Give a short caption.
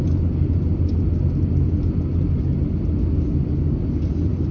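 Airbus A350-900 taxiing, heard from inside the passenger cabin: a steady low rumble of its Rolls-Royce Trent XWB engines at taxi power and the airliner rolling along the taxiway.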